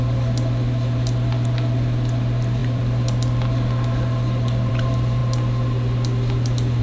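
Scattered light computer mouse and keyboard clicks, a dozen or so spread unevenly, over a steady low hum.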